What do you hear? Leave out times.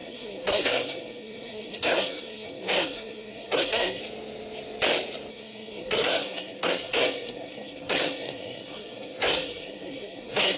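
Rifle fired shot by shot, close by.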